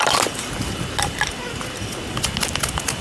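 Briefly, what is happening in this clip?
Knife being batoned down through a dry cottonwood limb along its natural crack to split it: scattered sharp wooden knocks and cracks.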